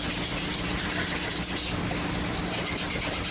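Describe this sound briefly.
Small round foam finger dabber rubbed quickly over a Distress Oxide ink pad to load it with ink.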